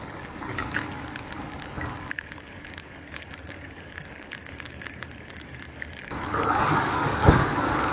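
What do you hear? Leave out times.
Heavy rain pattering on the camera as a sharp spatter of drop ticks over a steady rush of wind and wet-road noise from riding a motorcycle.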